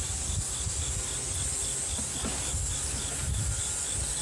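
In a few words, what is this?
insect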